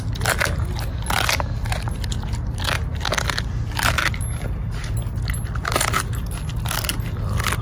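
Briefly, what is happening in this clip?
Doberman chewing a raw, skinned squirrel carcass: about ten sharp, irregularly spaced crunches as its teeth bite down.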